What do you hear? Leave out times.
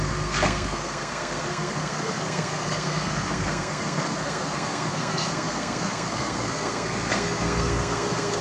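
Diesel engines of heavy construction equipment running steadily.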